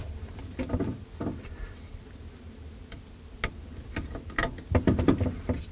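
Light plastic clicks and taps as a refrigerator light-bulb socket is handled and plugged onto its wire-harness connector by hand. The clicks come scattered and grow more frequent in the second half.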